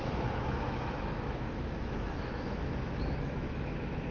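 Steady outdoor city ambience: a low, even hum of road traffic, with two faint high chirps a little past the middle.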